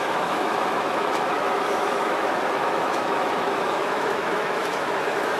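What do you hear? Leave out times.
A 1993 Harley-Davidson FLHTC Ultra's 1340 cc Evolution V-twin engine running steadily at idle.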